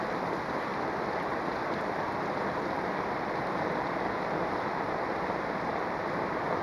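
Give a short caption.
Heavy rain falling steadily on a paved street: a dense, even hiss that neither rises nor falls.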